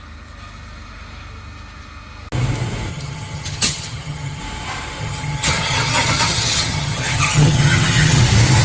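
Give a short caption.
Vehicle engines starting and running on a ferry's car deck as traffic prepares to drive off.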